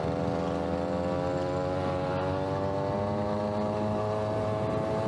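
Small 63cc two-stroke Huasheng engine of a stand-up scooter under way, its pitch climbing steadily over several seconds as the scooter accelerates.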